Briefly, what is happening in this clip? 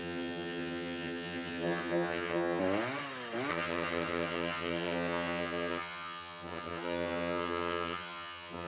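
Stihl 024 two-stroke chainsaw, fitted with a decompression valve, running.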